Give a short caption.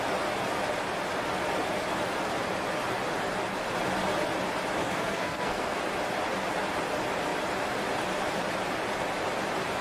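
Heavy rain falling on banana leaves: a steady, even hiss with no single drops standing out.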